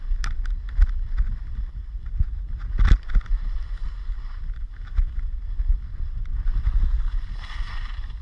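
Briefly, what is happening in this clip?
Wind noise on a skier's worn camera while skiing downhill, with skis hissing and scraping over packed snow. A few sharp knocks come as the skis hit bumps.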